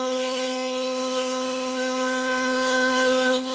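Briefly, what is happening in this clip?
C.R. Onsrud CNC router cutting plywood.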